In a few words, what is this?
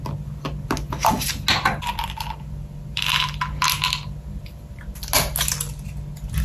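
pill packaging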